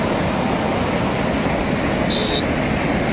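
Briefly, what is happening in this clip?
Fast, shallow river water rushing steadily over rocks in white-water rapids.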